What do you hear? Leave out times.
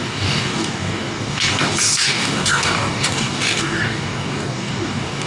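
Small steel cotter pins clicking and rattling in a plastic assortment box as they are picked out by hand.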